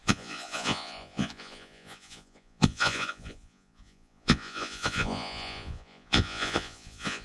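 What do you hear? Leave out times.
Steel spade digging into dry, stony soil.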